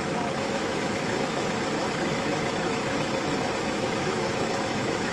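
Steady hiss with a faint hum underneath, unchanging throughout.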